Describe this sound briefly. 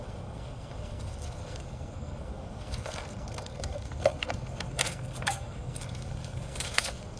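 Light metallic clinks and jingles of a small chain and steel hardware being handled on a post hole digger's driveshaft, in scattered clusters over a steady low hum.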